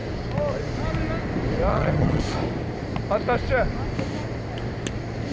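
Short, faint shouts from players across the court, several times, over a steady wind noise on the microphone.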